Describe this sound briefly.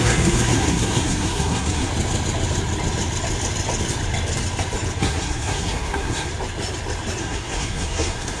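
GE C36-7i diesel-electric freight locomotive, with its 16-cylinder FDL diesel, pulling a freight train away under power.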